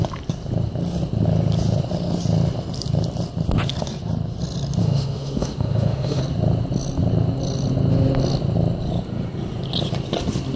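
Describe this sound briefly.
Orange tabby kitten purring steadily while being petted, close to the microphone, in a low even pulse.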